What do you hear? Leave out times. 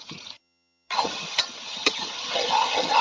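Sliced onions and chopped tomatoes sizzling in hot oil in a kadai.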